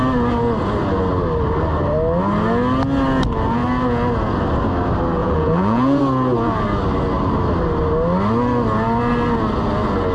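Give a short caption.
Lynx RS 600 snowmobile's two-stroke engine running under way.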